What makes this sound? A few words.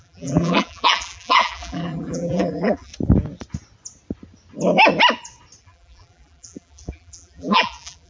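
dog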